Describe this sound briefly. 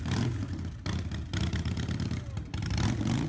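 Large cruiser motorcycle's engine revving repeatedly through a loud exhaust, its pitch rising and falling, with sharp crackles between revs.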